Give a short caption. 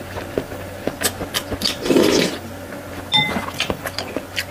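Close-up eating sounds.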